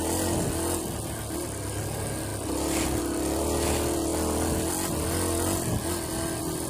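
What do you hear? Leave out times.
Dirt bike engine running as it is ridden along a rough dirt trail, its pitch rising and falling as the throttle opens and closes.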